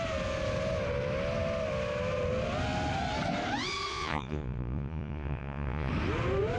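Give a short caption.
FPV quadcopter's brushless motors and Demon 5045 props whining in flight, the pitch wavering up and down with the throttle.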